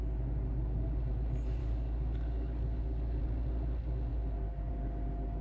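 Car engine idling, heard from inside the cabin: a steady low rumble with a faint steady hum over it.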